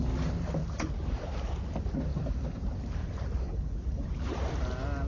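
Steady low rumble of wind on the microphone aboard a small sailboat under way, with a couple of light knocks. A voice starts faintly near the end.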